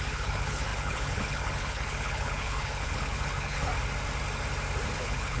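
Excavator diesel engine running steadily, a low, even drone with no revving.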